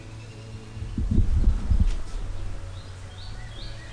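Several dull low thumps close together about a second in, the sound of the camera and its microphone being handled and moved, over a steady low hum.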